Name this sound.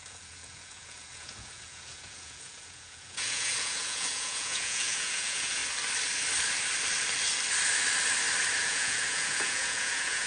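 frying food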